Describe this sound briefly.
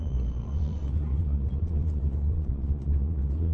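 Steady low rumble of a Hayabusa Shinkansen running at speed, heard from inside the passenger cabin.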